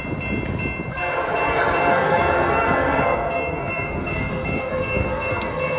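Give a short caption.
Nathan Airchime P5 horn on an approaching CN SD75I diesel locomotive, sounding two long blasts.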